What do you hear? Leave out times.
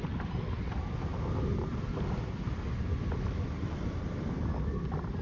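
Strong wind rushing over the camera microphone on a hang glider's control bar during launch and flight in gusty, turbulent air, the rush rising and falling.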